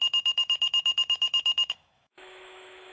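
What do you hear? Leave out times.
Motorola Minitor fire pager alert.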